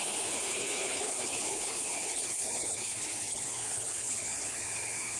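Hawkeye 3 toy quadcopter's four small electric motors and propellers whirring steadily as it lifts off and hovers just above the ground, the whine wavering slightly in pitch as the throttle is worked.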